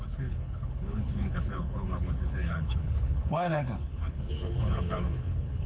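Steady low rumble of a car heard from inside the cabin, with a brief voice about two-thirds of the way through.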